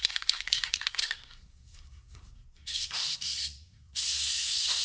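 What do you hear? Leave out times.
A spray hissing in long bursts.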